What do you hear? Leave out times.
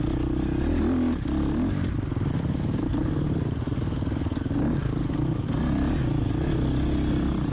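Dirt bike engine running continuously on an enduro ride, its pitch rising and falling as the throttle opens and closes.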